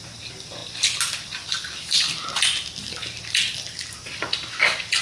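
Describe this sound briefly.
Eating sounds at a meal: scattered light clicks and taps of utensils on plates and bowls, irregular, about a dozen in all.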